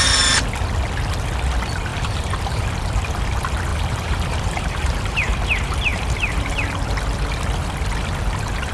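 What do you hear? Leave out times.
Shallow water trickling and flowing steadily.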